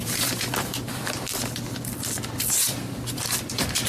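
Plastic shrink-wrap on a sealed box of trading cards crinkling as the box is turned over in the hands, in short scattered crackles with a louder rustle about three seconds in.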